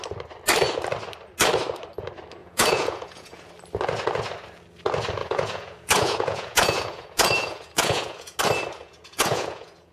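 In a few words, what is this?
pistol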